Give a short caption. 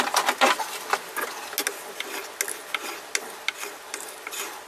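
Abrasive sharpening plate rubbed back and forth along a knife edge held in a KMFS Rival two-sided sharpener: a quick run of short scraping strokes.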